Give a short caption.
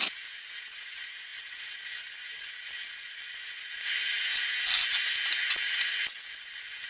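Shielded metal arc (stick) welding at 88 amps DC electrode positive.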